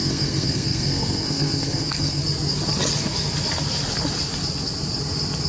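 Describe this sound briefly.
Forest insects keeping up a steady high-pitched drone.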